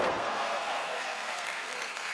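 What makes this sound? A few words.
body slam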